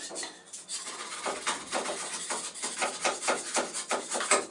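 Folding knife blade shaving and scraping a small wooden block in quick repeated strokes, about five a second from around one and a half seconds in, with a few single scrapes before that.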